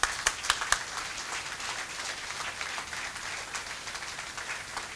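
Audience applauding: many hands clapping together, with a few louder claps in the first second.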